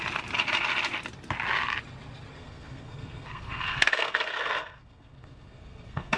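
Dry dog kibble rattling as a plastic scoop digs into a plastic container. About three and a half seconds in, the kibble is poured clattering into a dog bowl. A few sharp clicks come near the end.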